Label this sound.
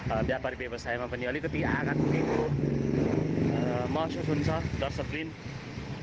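motorcycle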